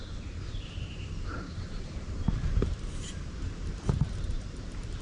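Outdoor ambience: a steady low rumble with faint bird chirps, and two pairs of light clicks, the first about halfway through and the second about four seconds in.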